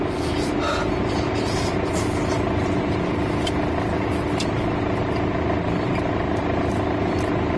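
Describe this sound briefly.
A car idling, heard from inside the cabin as a steady hum. A few faint clicks and smacks of someone chewing a bite of pizza come through.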